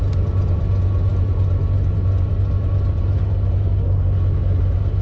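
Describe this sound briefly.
Airboat engine and propeller running steadily, a loud deep hum.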